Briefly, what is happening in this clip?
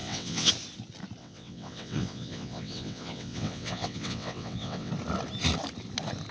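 Black goats tearing at and chewing fresh weeds pushed through a wire fence: irregular crunching and crackling of stalks over a low rustle.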